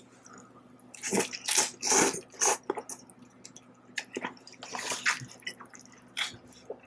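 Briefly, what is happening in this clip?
Close-miked slurping and chewing of instant ramen noodles.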